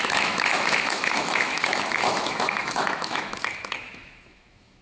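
Audience applauding: many hands clapping, thinning and fading out about four seconds in.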